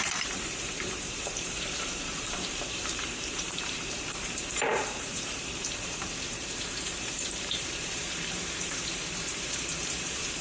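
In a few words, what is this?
egg beating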